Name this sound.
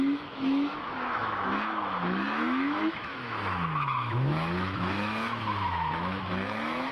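car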